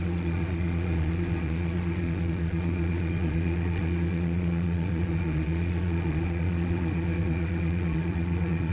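Steady drone of a running machine: a constant low hum with a few steady higher tones, unchanging throughout.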